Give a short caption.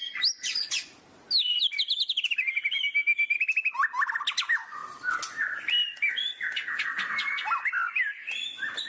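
White-rumped shama (murai batu) singing in full voice: a long, varied run of rich whistles, quick trills and chattering notes, with a few brief pauses.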